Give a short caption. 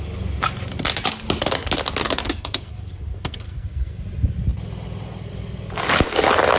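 A car tyre crushing things in several bursts of crackling and cracking.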